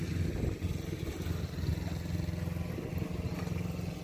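Yanmar ViO40-2 mini excavator's diesel engine idling steadily.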